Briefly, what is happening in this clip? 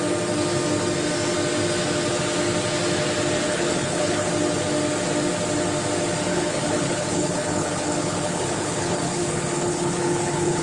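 GY-MS1525ACG automatic-tool-change CNC router running: a steady machine hum with several constant whining tones that hold the same pitch and level throughout.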